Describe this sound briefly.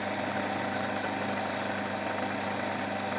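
Drilling machine running steadily with a mains motor hum as a 3.3 mm drill bores a tapping hole in a small metal part.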